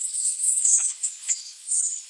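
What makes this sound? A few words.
songbird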